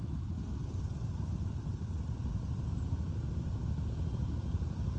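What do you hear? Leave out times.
A long procession of motorcycles, mostly big touring and adventure bikes, riding past one after another at a steady pace, their engines blending into one continuous low sound.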